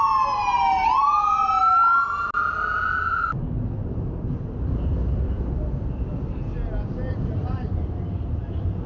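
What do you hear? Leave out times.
Ambulance siren wailing.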